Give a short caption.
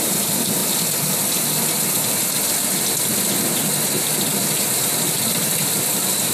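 Thunderstorm: steady rain falling.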